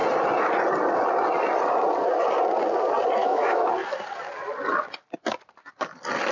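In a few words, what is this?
skateboard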